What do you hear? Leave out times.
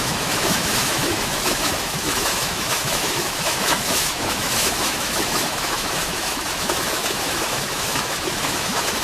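River water pouring over a weir, a steady, even rush of white water with no letup.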